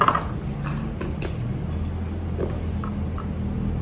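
A few light clicks and taps in the first second and a half as a handbag and a small tape measure are handled, over a steady low hum.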